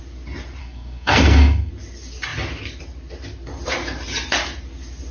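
Card-handling noises: a loud thump about a second in, then a few softer taps and rustles as game cards are shuffled and set into the box.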